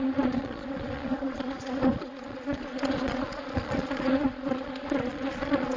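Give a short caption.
A colony of Africanized honeybees buzzing loudly and steadily from an opened brood chamber, a dense hum with a few soft knocks as frames are handled.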